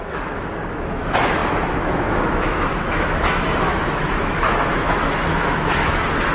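Ice hockey play heard across an indoor rink: a steady rumbling noise with skates scraping on the ice. Several sharp clacks of sticks and puck come about a second apart.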